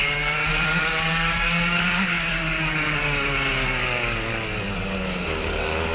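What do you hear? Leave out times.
Racing kart engine heard from on board, its pitch climbing as it accelerates and dropping as it slows for corners, several times over.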